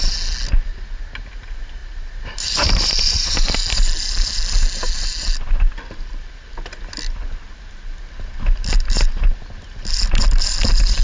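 Multiplier fishing reel whirring in three spells of a few seconds each, with the line under heavy load and the rod bent hard. Scattered knocks and clicks of handling fall between the spells.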